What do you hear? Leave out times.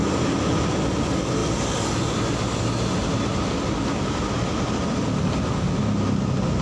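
Steady rumble of a vehicle driving.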